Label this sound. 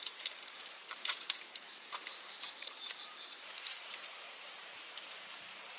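bamboo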